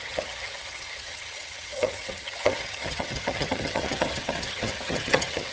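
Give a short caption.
Breaded chicken wings deep-frying in hot oil in a deep fryer basket.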